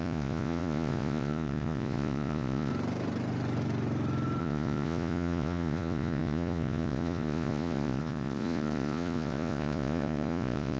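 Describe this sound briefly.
ATV engine running continuously.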